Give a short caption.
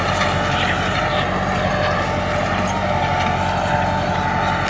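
Massey Ferguson 375's four-cylinder diesel engine running steadily under load as it pulls a 16-disc offset disc harrow through tilled soil.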